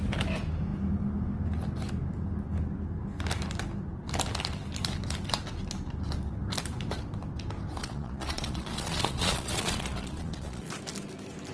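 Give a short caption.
Plastic courier mailer and plastic wrapping crinkling and rustling as a parcel is opened and its contents pulled out by hand, in irregular crackles with some tearing.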